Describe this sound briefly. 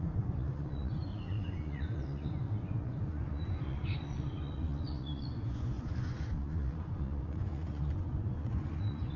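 Steady low rumble of distant vehicle noise with a faint steady hum. Short, high, thin bird chirps come and go throughout.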